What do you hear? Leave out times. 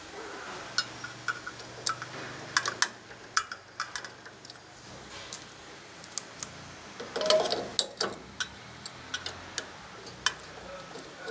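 Irregular small metallic clicks and ticks of an Allen wrench, screw and nut against the steel auger-motor mount of a pellet grill as the motor's mounting screw is reinstalled and tightened.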